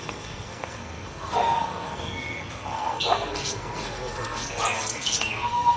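Birds chirping in short high bursts, several times in clusters, with a few voices in the background.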